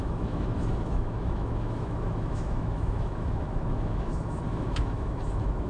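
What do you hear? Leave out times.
Car engine and tyre noise heard from inside the cabin while cruising on a highway: a steady low drone.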